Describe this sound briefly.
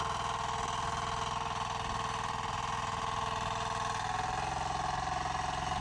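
Kirloskar 8 hp walk-behind power tiller running steadily under load as its rear rotary tills the soil.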